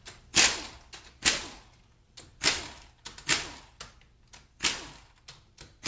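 A ratchet working the 10 mm valve-body bolts of an automatic transmission: a sharp crack about once a second, about eight in all, each dying away quickly.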